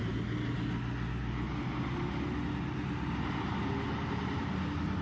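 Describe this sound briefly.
A mainline diesel locomotive pulling a passenger train away from a station.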